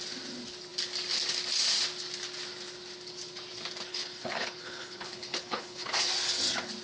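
Room noise: a steady low hum under scattered rustles and clicks, the loudest a short rustle about two seconds in and another around six seconds.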